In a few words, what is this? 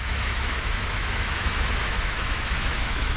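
rain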